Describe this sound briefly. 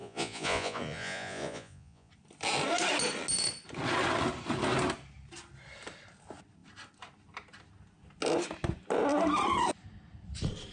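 Ratchet and hand work undoing an engine's sump plug.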